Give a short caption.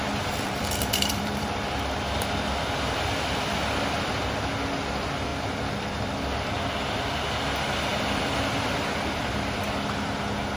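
Concrete mixer truck running steadily with its drum turning, a continuous mechanical drone with a low hum.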